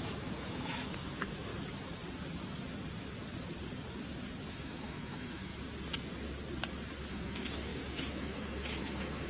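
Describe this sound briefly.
Steady high-pitched insect trill, such as crickets or cicadas, with a few faint ticks scattered through it.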